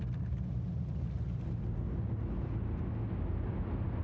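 The Martin Mars flying boat's four radial engines running at high power in a steady, dense drone as the hull planes across the water.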